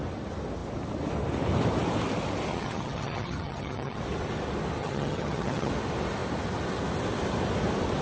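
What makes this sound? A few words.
ocean waves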